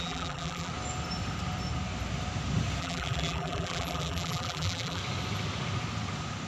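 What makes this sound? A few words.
train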